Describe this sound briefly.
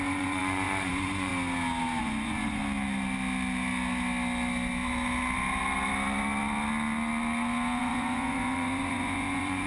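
Triumph Daytona 675's three-cylinder engine running hard at high revs, heard from onboard the bike. Its pitch climbs and drops several times as the rider accelerates and backs off through the corners.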